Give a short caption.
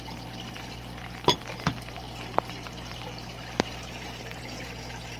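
Steady background noise like running or trickling water.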